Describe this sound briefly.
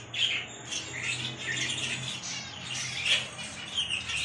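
Lovebirds chirping and squawking, a busy, continuous run of short, sharp calls.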